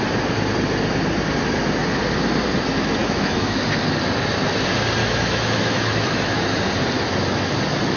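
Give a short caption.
Twin-turbo Nissan 350Z's V6 idling steadily.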